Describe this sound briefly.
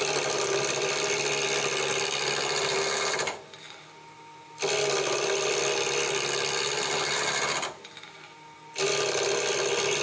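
A 3/4-inch spindle gouge cutting a spinning Douglas fir blank on a mini-lathe, roughing it down to a cylinder.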